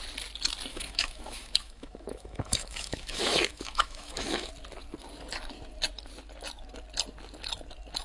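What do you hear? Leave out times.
Close-miked eating: crunching and chewing of a large crisp-crusted stuffed flatbread.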